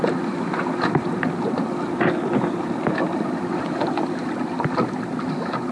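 Steady wind and lake water around a small fishing boat, under a faint steady hum, with a few light clicks and knocks. The sharpest click comes about two seconds in.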